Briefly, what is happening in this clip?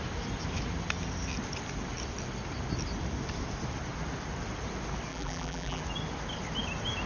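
Insects chirring steadily at a high pitch over a low, steady rumble of distant diesel locomotives. Short bird chirps come and go.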